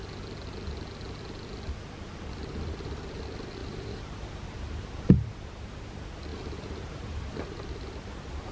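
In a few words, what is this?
background noise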